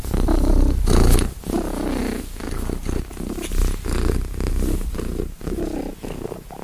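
Domestic cat purring steadily while being stroked, with a louder swell about a second in.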